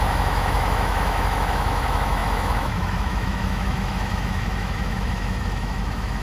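Ford Super Duty dual-rear-wheel pickup truck's engine running steadily at low speed as the truck drives off.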